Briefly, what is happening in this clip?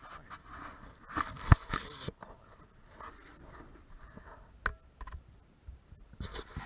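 Scraping and rustling with several sharp knocks as a rusty metal door is handled and pulled open.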